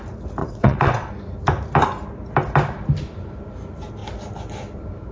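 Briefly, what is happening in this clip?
Knife knocking on a cutting board while a whole fish is being cut, in irregular sharp knocks.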